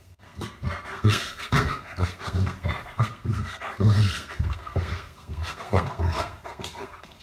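Bernese mountain dog panting in quick rhythmic breaths, about three a second.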